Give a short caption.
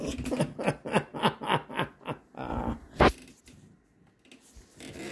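Handling noise from a handheld phone being moved about.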